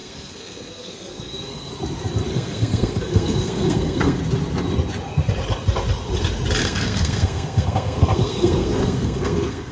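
Siemens Combino low-floor tram passing close by, its wheels rumbling on the rails with scattered clatter. The rumble builds about one and a half seconds in and drops away near the end.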